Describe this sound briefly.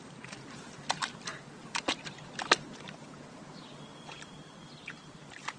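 A dog snuffling and nosing through dry soil.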